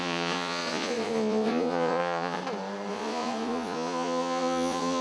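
Turbocharged LS V8 in a Honda Civic EG hatchback accelerating hard down a drag strip. Its pitch climbs, drops at gear shifts about one second and nearly two and a half seconds in, then keeps climbing more slowly.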